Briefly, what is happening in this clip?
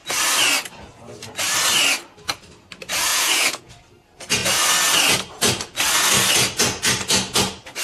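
Cordless drill-driver spinning in short bursts as it runs bolts into the oil cooler and filter housing of a 4.4 V8 diesel engine.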